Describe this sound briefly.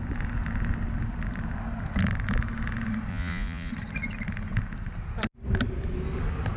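Riding a bicycle along concrete pavement and across a road: steady wind and tyre rumble on the bike-mounted microphone, with repeated knocks and rattles over pavement joints and car traffic around.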